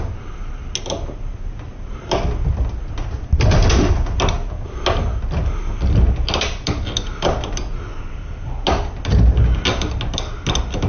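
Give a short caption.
Two metal wrenches clicking and clinking on the turnbuckle and its lock nut on a garage door opener's rail as the nut is worked loose: irregular metal ticks and knocks.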